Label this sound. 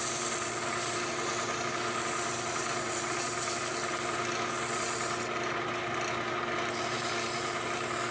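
wood lathe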